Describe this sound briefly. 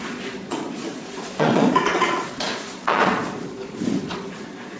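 Shetland sheepdog puppies at play: a few short, sharp yips and knocks over quieter scuffling.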